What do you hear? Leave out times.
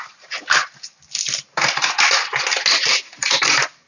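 Plastic shrink wrap crinkling and tearing as a trading-card box is unwrapped, with cardboard handling.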